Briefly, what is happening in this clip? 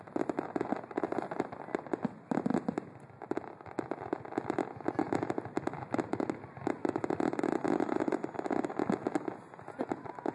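Fireworks grand finale.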